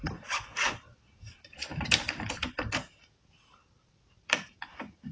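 Metal parts of a Hatsan Escort shotgun's bolt and recoil assembly clicking and scraping as they are worked into the receiver by hand. Irregular clicks and short rattles, the loudest cluster a little before halfway, then a brief lull before a few more clicks near the end.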